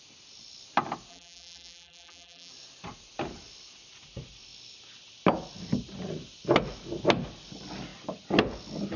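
Wooden knocks from a board being fitted and fastened under the eaves of a plank-sided outhouse. A few scattered knocks come first, then a quicker run of louder strikes in the last four seconds.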